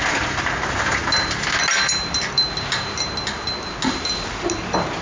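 Metal wind chime ringing: many light, irregular strikes at the same high pitches, loudest in a cluster about two seconds in. A couple of duller knocks come near the end.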